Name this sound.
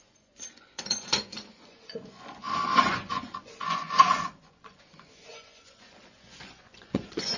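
metal clanking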